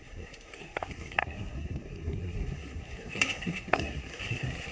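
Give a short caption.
Wind and water noise around a small open boat at sea, with a few sharp knocks as fish are gaffed and hauled over the side.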